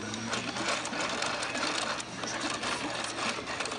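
DX Build Driver toy belt's red crank handle being turned by hand, its plastic gear mechanism giving a fast, continuous run of clicks.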